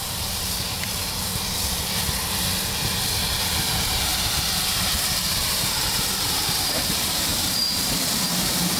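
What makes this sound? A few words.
steam locomotive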